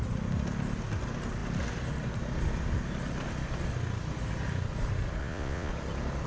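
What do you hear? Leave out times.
Motorcycle engine running on a dirt track, its note rising and falling with the throttle, under steady wind noise on the microphone.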